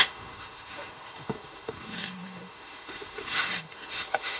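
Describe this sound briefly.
Handling noises from a car battery and its cardboard box being moved about on concrete.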